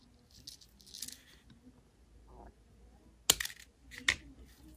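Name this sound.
line cutter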